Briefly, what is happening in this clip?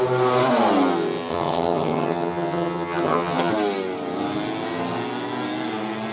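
150cc four-stroke underbone racing motorcycles running hard at high revs.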